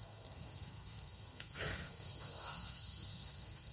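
A steady, loud, high-pitched drone of insects in the forest, with one brief short sound about one and a half seconds in.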